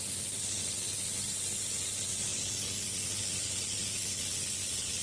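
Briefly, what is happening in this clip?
Steady hiss of steam jetting from the cap nozzle of a glass-bottle boiler onto a small homemade turbine, with a sizzling edge.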